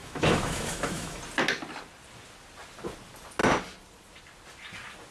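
Steel lathe tooling being handled and set in place as a drill is set up on the lathe: a few separate clanks and knocks with quiet between, the sharpest about two-thirds of the way through.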